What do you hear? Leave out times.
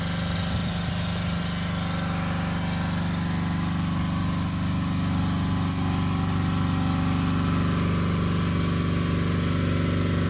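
Generator engine running at a steady speed, its hum growing gradually louder.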